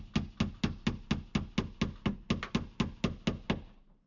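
A hammer striking nails in quick, even blows, about four a second, stopping just before the end.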